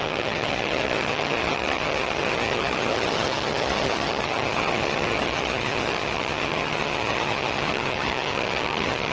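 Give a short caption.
Heavy rain pouring steadily onto roofs and trees, a dense, even hiss.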